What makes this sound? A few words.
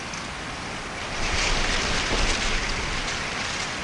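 rain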